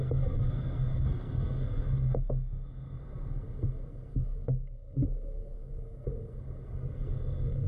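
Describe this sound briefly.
Wind buffeting an action camera's microphone in paragliding flight: a heavy low rumble of rushing air.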